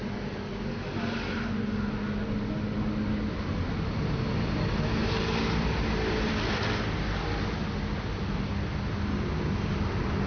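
Steady road traffic rumble, with a vehicle passing about five seconds in.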